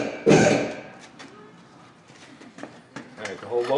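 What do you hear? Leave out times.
A vehicle lift's power unit is bumped on in six short bursts, each starting abruptly and winding down, as the rack is raised a little at a time. Later comes a brief creak with a bending pitch and a few clicks.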